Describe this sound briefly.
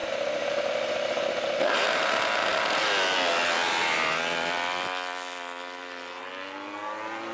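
Ducati Desmosedici MotoGP bike's V4 engine revving as it pulls away at low speed, its pitch rising and falling with the throttle.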